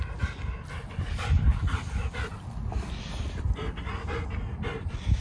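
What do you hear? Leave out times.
A dog panting in quick, steady breaths as it searches around a bench by scent, a sign of the heat.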